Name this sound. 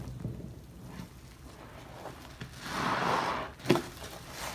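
sponge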